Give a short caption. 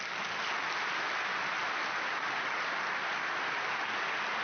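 Conference audience applauding.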